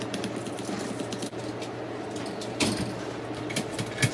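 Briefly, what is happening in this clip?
Light, irregular clicks and taps of small parts and hand tools being handled during the strip-down of a cordless impact driver.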